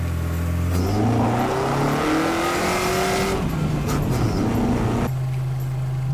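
Honda CRX's four-cylinder engine running steadily, then pulling harder with the revs climbing from about half a second in. The sound changes abruptly twice after that, ending in a steady engine note that cuts off just before the end.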